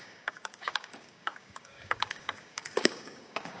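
Table tennis rally: the plastic ball clicking sharply off the rubber-faced bats and the table top in quick, irregular succession, the strokes stopping about three and a half seconds in when the point ends.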